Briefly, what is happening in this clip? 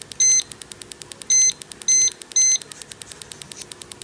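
Lowrance Mark-5x Pro fishfinder giving a short high key beep at each button press as its menus are stepped through.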